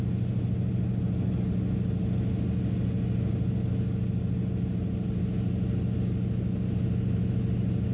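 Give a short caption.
Antonov An-2's nine-cylinder radial engine and propeller droning steadily in flight, heard from inside the cabin.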